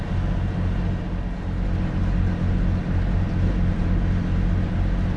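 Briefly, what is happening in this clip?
A yacht's engine running steadily while under way, a low even drone with a light hiss of wind and water over it.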